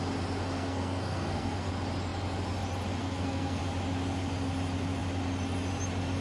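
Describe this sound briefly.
Heavy diesel road-paving machinery, an asphalt paver fed by a tipper truck, running steadily with a constant engine hum.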